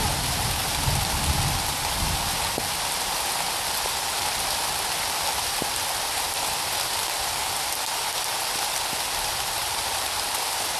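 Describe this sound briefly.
Heavy rain pouring steadily.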